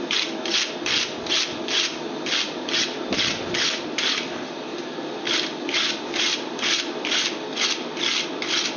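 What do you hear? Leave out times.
Hot, freshly riveted blacksmith tongs being worked open and closed at the joint to free the hinge.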